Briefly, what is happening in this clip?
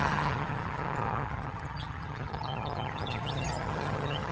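A car passing by.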